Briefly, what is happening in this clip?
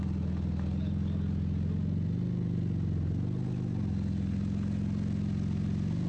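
Porsche 991 GT2 RS's twin-turbo flat-six running at low revs as the car rolls slowly. The engine note rises and falls briefly a couple of times with light throttle.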